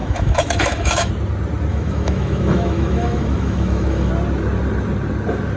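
A quick run of four or five sharp, small metal clicks about half a second in, then two fainter clicks, from toenail nippers working at the nail edge. A steady low hum runs underneath.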